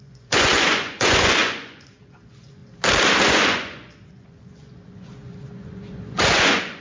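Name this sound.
submachine gun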